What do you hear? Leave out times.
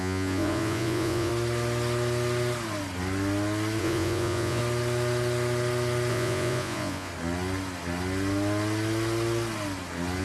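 Husqvarna 145BT backpack leaf blower's two-stroke engine being started: two short pulls of the recoil starter.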